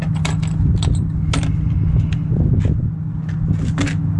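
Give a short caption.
Handheld power tool running steadily, with scattered clicks and taps and two short, louder bursts of hiss.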